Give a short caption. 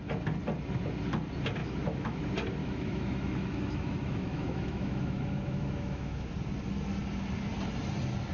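Kobelco SK200 crawler excavator's diesel engine running steadily under load, with frequent metallic clanks and squeaks from its steel tracks and working gear as the machine moves.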